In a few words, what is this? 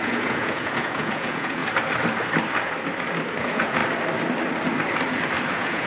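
steam train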